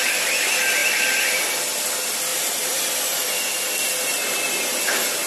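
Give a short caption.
Steel fabrication shop noise.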